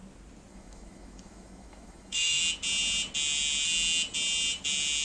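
A micro:bit buzzer alarm sounding a high buzz in repeated pulses, about two a second, starting about two seconds in: the wetness sensor in the bed sheet has detected water and triggered the alert.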